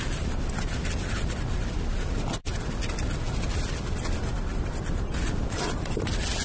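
Gloved hands pressing and smoothing wet cement mortar over a cement-soaked hat, with soft rubbing and scraping over a steady background hiss.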